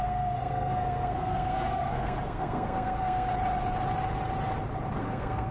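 Go-kart's small engine running at a steady, almost constant speed around the track, heard from on board: a low rumble with a steady high whine on top that sags very slightly.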